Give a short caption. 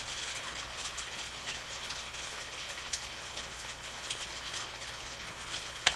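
Steady rain falling, heard as an even hiss with many faint ticks. There is light handling of the fan's motor parts.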